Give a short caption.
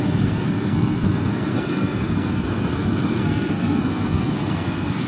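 Compact rice combine harvester running steadily while it harvests, a continuous engine and machinery drone.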